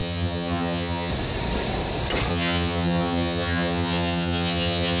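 Steady workshop hiss with faint scrapes and light clicks of hand work at the steering knuckle's bearing bore, including a run of quick light strokes near the end.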